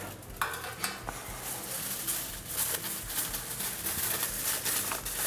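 Aluminium foil crinkling and rustling as a sheet is handled and folded over a baking tray, with irregular sharp crackles.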